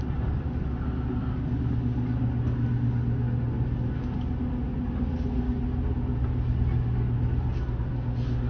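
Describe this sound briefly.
A steady low hum with a few faint clicks over it.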